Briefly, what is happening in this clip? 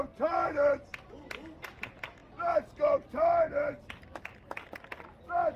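Baseball crowd shouting and chanting in short, repeated calls that come in clusters over a bed of crowd noise, with sharp clicks mixed in.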